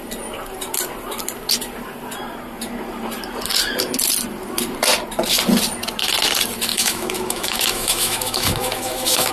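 Small plastic stationery items and their packaging being handled: irregular light clicks and taps of plastic caps and erasers, with louder bursts of crinkling plastic about three and a half seconds in and again near the middle.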